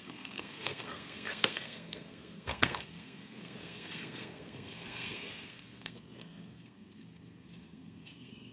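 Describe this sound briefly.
Soft rustling of clothing and a paper photo being handled.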